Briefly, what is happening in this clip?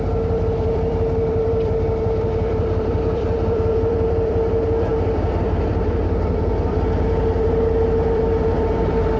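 Pakistan Railways GMCU-15 diesel locomotive running close by: a steady low engine rumble under a steady whine.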